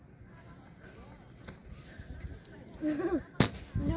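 A single sharp, loud slap close by, about three and a half seconds in, just after a short excited voice.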